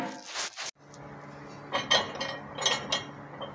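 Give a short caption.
Irregular light metallic clinks and taps of radiator hardware being handled, over a steady low hum.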